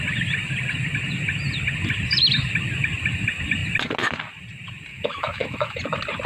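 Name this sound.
air rifle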